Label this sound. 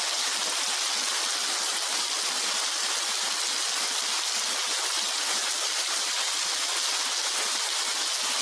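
rain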